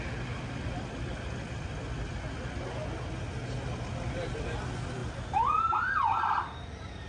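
Steady low rumble of motorcade vehicles. About five and a half seconds in, a police escort siren gives a short burst, one rising whoop followed by a fast warble, cut off after about a second.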